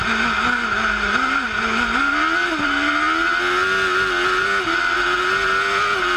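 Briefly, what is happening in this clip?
Onboard sound of a single-seater formula racing car's engine, its pitch climbing and dropping again and again as it accelerates, shifts gear and brakes, with a steady high-pitched whine underneath.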